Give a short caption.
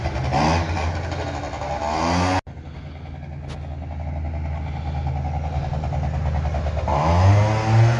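Tuned 50 cc scooter engine running with a buzzing note.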